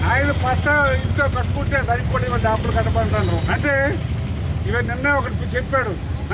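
A man speaking loudly in Telugu to an outdoor gathering, in short phrases with brief pauses, over a steady low rumble like nearby engines or traffic.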